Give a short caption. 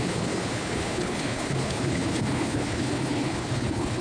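Märklin H0 model train, a BR 18 class steam locomotive hauling compartment coaches, running steadily along the track. The sound is the even running noise of its small electric motor and its wheels rolling on the rails.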